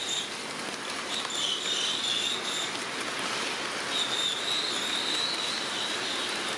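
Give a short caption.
HO scale model freight trains rolling along the track: a steady rush of many small metal wheels on rail, with a high wheel squeal that comes and goes.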